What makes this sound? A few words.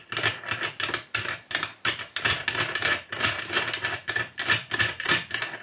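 bolt threading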